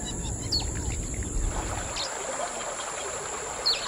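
Outdoor tropical ambience: a few short, falling bird chirps over a steady high insect drone, with a faint hiss of water from spouts splashing into a pool.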